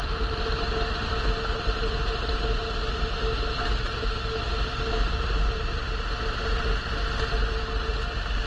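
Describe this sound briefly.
A vehicle driving at a steady speed: an even engine and road drone at constant pitch over a low, fluctuating rumble.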